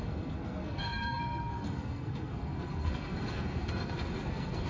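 Tram approaching along street track, a steady low rumble of its running on the rails. About a second in, a brief ringing tone sounds for under a second.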